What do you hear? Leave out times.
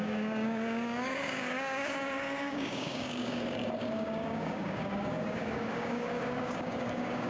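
SUPER GT race cars, among them a Lamborghini Huracán GT3 and a Lexus RC F GT3, accelerating past one after another on a soaking wet track. Each engine climbs in pitch and breaks off at every upshift, over a steady hiss of tyre spray and rain.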